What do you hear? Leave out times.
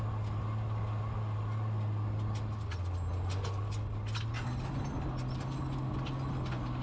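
Vintage Dodge M37 wrecker's propane-fuelled engine running steadily under load as it drives through sand.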